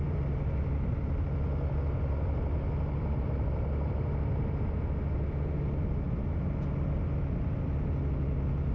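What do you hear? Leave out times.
MAN LE 280B 4x4 truck's diesel engine running steadily on the road.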